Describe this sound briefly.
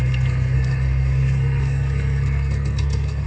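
Acetone poured from a bottle into a funnel in an old flathead V8 engine, trickling liquid over a steady low hum.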